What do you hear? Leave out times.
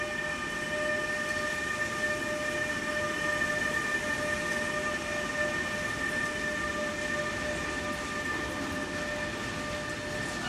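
Electric freight locomotive and its covered wagons passing slowly.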